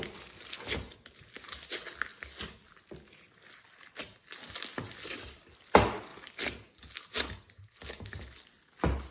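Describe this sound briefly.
Hands kneading and squeezing glossy slime mixed with foam beads and glitter.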